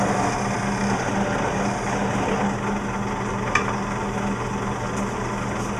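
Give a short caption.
Benchtop drill press running with a steady hum while its bit bores dowel holes into a wooden board.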